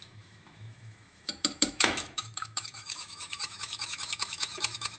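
Wire whisk beating raw eggs in a ceramic bowl: quick, rapid clicking and scraping of the tines against the bowl, getting busier about one and a half seconds in.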